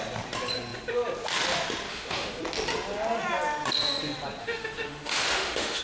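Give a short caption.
Badminton rackets striking shuttlecocks and players' shoes thumping on the court floor, many separate sharp hits and thuds through the whole stretch, with voices calling around a large indoor hall.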